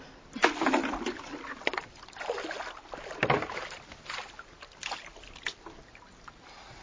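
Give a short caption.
Plastic bucket on a rope dipped over a boat's side into seawater, splashing and sloshing irregularly as it fills.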